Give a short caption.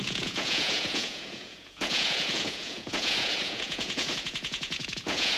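Sustained heavy gunfire.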